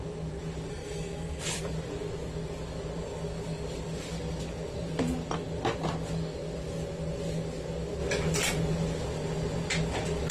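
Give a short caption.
Kitchen clatter: scattered sharp knocks and clinks of cookware and cupboards being handled, about eight clear ones at uneven intervals, over a steady low hum.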